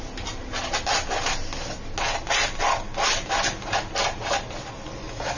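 A paintbrush scrubbing paint onto a stretched canvas: a run of short, scratchy rubbing strokes, about three a second, starting about half a second in.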